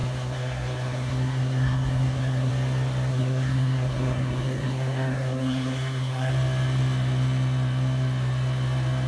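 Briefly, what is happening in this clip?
Small Honda GX35 four-stroke outboard engine running steadily at part throttle, pushing a loaded canoe.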